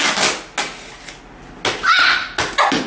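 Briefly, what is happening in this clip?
Silver duct tape being pulled off the roll.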